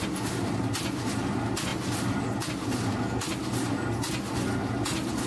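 Expanded metal mesh machine running at speed, its cutting blades slitting and stretching sheet steel in quick regular strokes, nearly two a second, over a steady low hum from the machine's drive.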